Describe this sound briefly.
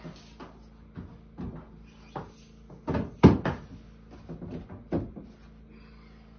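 Hammer blows knocking wooden ceiling boards overhead into place: sharp wooden knocks, often in quick twos and threes with pauses between.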